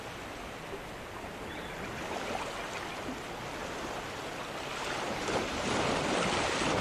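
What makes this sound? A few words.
spoon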